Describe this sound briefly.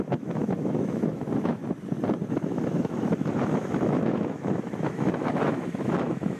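Wind buffeting the microphone over a motorcycle's running noise, heard from the pillion seat of a moving motorcycle taxi.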